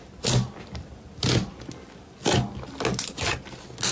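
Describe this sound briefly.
Slime being pressed, poked and squeezed by hand, making an irregular string of sticky squelches, pops and crackles.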